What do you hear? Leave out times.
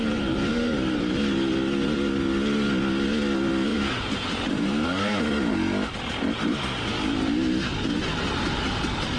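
A fuel-injected two-stroke enduro dirt bike being ridden through sand.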